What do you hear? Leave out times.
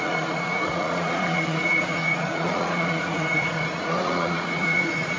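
Royal commercial upright vacuum running on carpet: a steady motor hum under a high, thin whine and rushing air.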